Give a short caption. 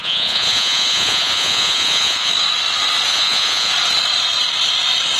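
Handheld angle grinder grinding the welded edge of steel railing frames.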